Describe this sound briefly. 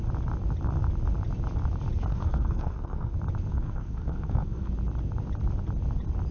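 Steady low rumble of a vehicle's engine and tyre noise on a snow-covered road, heard from inside the cab.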